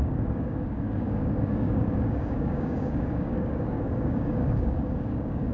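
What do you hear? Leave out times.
Steady low rumble of a car's engine and tyres heard from inside the cabin while driving.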